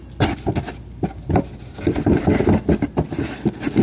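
A cardboard model-kit box being handled, with loose plastic kit parts inside: irregular light clicks, knocks and rustling as the box is closed up and moved.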